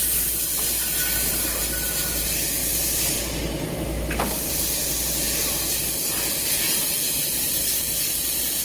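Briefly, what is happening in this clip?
CNC V-grooving machine planing grooves into sheet metal: a steady, hissing scrape from the carriage's row of cutting tools as it travels along the sheet.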